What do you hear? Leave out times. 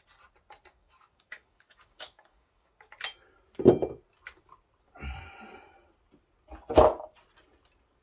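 Small metallic clicks and ticks as the bar and chain of an Echo CS-4310SX chainsaw are handled and the chain is tensioned with a small tool, with a few louder knocks scattered through.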